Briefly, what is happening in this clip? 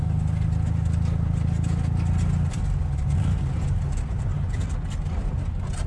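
VW Fusca (Beetle) 1600 air-cooled flat-four engine pulling the car along, heard from inside the cabin.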